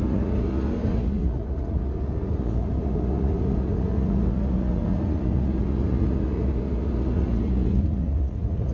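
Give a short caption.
2006 Mazda MX-5 NC's 2.0-litre four-cylinder engine running near full throttle at around 5,500 rpm through a Goodwin Racing Street single-exhaust muffler, heard from inside the cabin.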